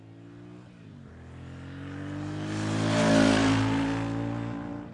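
Royal Enfield Shotgun 650's 648cc parallel-twin engine as the motorcycle rides past, its exhaust note growing louder to a peak a little after the middle and then fading away.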